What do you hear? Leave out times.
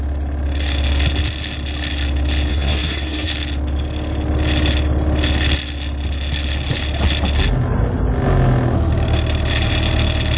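Moskvitch 412's four-cylinder engine running with the car standing still.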